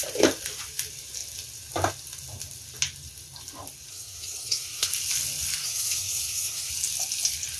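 Asafoetida (hing) sizzling and frothing in hot ghee in a nonstick frying pan as the pan is swirled over the gas flame, with a few light knocks. The sizzle grows louder from about five seconds in.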